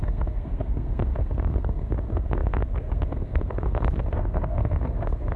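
Wind buffeting the microphone aboard a moving passenger ferry, with frequent crackles over a low, steady rumble from the ferry's engines.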